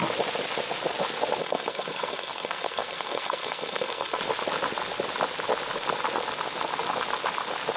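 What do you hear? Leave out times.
A stainless steel pot of pork knuckle, vegetables and water boiling hard under a layer of kitchen paper, with a steady bubbling crackle.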